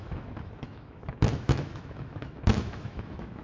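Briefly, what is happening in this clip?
Aerial fireworks display.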